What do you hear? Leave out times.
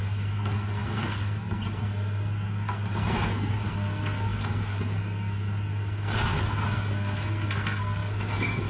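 CAT excavator's diesel engine running steadily while it tears into the wreckage of a wooden barn.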